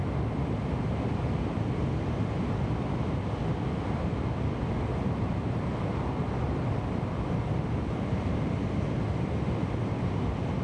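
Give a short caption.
Steady low rumble and rushing noise inside the cabin of a Kyushu Shinkansen N700-series train running at speed.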